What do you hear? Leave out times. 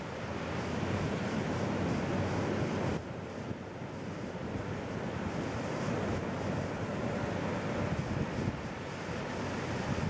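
Ocean waves breaking and surf washing up a beach, a steady rushing noise, with wind buffeting the microphone.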